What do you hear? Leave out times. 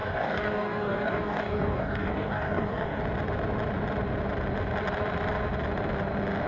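Motor and propeller of an FPV model aircraft running steadily in flight: a constant hum of several tones over a dense rushing noise.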